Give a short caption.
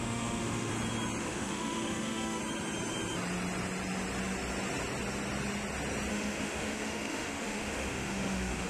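Perodua Myvi's turbocharged K3 four-cylinder engine running hard under load on a chassis dyno, its pitch climbing and dropping slowly several times as the revs rise and fall, with a high whine following the revs.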